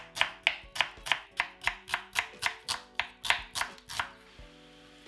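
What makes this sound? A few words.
onion frying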